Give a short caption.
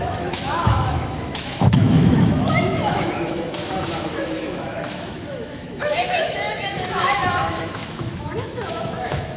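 Long jump rope turned by two turners, slapping the wooden gym floor in a steady run of sharp slaps.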